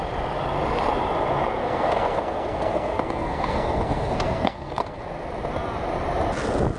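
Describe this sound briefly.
Skateboard wheels rolling over pavement, a steady rumble broken by several sharp clacks of the board.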